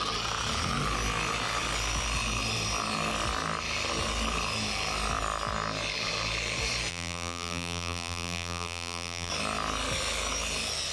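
Meguiar's MT320 dual-action polisher running steadily at its slowest speed, spreading polish over car paint with a soft yellow foam polishing pad.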